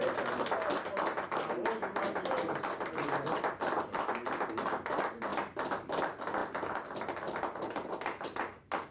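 Audience clapping steadily, dense and continuous, then thinning to a few last separate claps and stopping just before the end.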